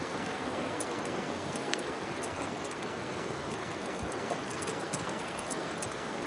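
Steady rush of wind with scattered light metallic clicks from footsteps on a steel-grating bridge deck.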